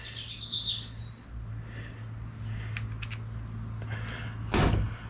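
Gears and steel case of a Mini Spares cross-pin differential clicking as they are worked by hand to centre a gear, with one sharp metallic clink near the end and another right at the end. A steady low hum runs underneath, and faint high chirps sound in the first second or so.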